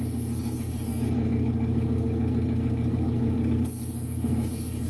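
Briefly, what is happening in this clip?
Steady hum of a paint spray booth's exhaust fan.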